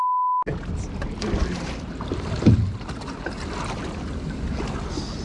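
A half-second beep tone dubbed in near the start, with all other sound cut out beneath it, the mark of a censor bleep. Then steady wind and water noise aboard a boat, with a low rumble and one thump about halfway through.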